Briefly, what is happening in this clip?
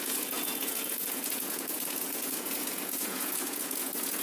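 Dosa batter sizzling steadily on a hot tawa kept on a low flame, with light scattered crackles.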